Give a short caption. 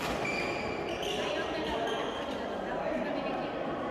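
Badminton rackets striking a shuttlecock during a doubles rally in a large sports hall.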